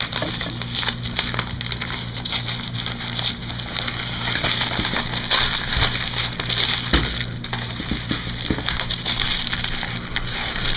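Wax paper crinkling and rustling as it is folded and creased into thirds, with scattered light crackles and one sharper knock about six and a half seconds in.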